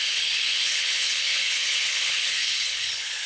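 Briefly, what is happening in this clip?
Electric angle grinder grinding down plug welds on a car's steel body panel: a steady whine over a loud hissing rasp.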